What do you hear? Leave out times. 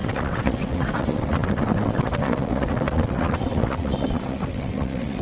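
Bajaj CT100 motorcycle's single-cylinder four-stroke engine running steadily while it is ridden, amid the noise of surrounding road traffic.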